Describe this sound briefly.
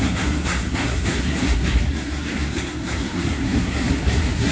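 Freight train of loaded flatcars rolling past at steady speed: a continuous heavy rumble of steel wheels on rail, with a clickety-clack of wheels over the rail joints.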